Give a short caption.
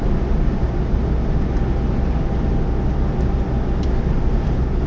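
Steady engine drone and road noise inside a lorry cab, cruising along a motorway.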